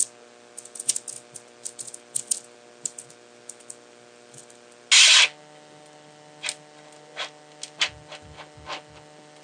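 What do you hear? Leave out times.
Small magnetic balls clicking and snapping together as a structure is built ball by ball: scattered sharp clicks, with a few longer, louder bursts.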